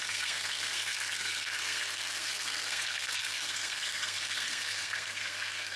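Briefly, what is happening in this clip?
Chicken seekh kebabs on metal skewers shallow-frying in hot oil in a frying pan over medium heat: a steady crackling sizzle and spatter.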